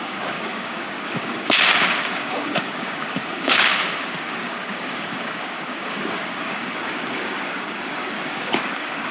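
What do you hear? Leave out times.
Leather bullwhip cracking.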